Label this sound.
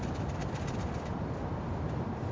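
fishing pellets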